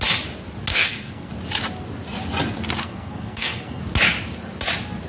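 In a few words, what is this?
bark chopping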